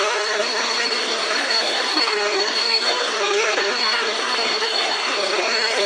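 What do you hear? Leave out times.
Hoover Nano Cyclonic vacuum cleaner running steadily, with a continuous high motor whine over the rush of air.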